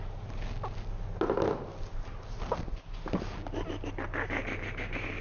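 Rustling and scattered knocks of a person getting up from a chair and moving about, then a drawn-out squeak with fine clicking over the last two seconds. A steady low hum runs underneath.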